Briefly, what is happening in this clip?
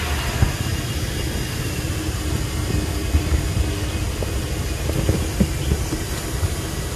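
Steady low rumbling outdoor background noise with faint steady high-pitched tones and a few soft clicks.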